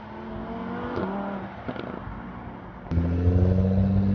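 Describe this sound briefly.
Supercar engines accelerating hard. The revs climb repeatedly, and short dips in pitch between the climbs mark the gear changes.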